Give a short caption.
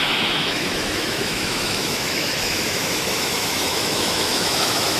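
Mountain stream rushing over rocks in white-water rapids: a steady wash of water noise.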